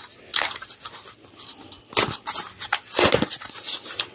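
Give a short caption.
Paper wrapping and plastic packing material from a comic book mailer being handled and pulled apart.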